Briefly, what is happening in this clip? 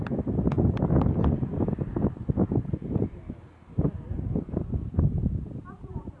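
Wind buffeting a phone microphone in uneven gusts.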